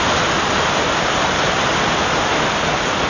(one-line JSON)
{"title": "Takano, Ritto, Shiga Prefecture, Japan - Thunder Shower", "date": "2014-07-18 18:21:00", "description": "Evening thunder shower in my neighborhood.", "latitude": "35.03", "longitude": "136.02", "altitude": "109", "timezone": "Asia/Tokyo"}